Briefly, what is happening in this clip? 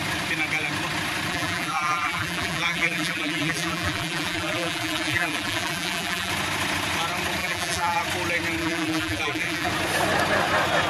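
Heavy diesel truck engine idling steadily, a constant low hum, with voices over it at times.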